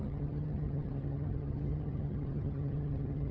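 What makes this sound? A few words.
subway train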